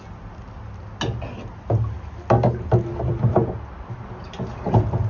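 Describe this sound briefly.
Steel wool scrubbing the wet cast iron Griswold griddle, a steady scraping that strips off lye-loosened old seasoning and rust.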